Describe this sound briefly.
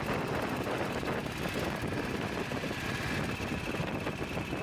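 BSA WM20's single-cylinder side-valve engine running steadily at road speed.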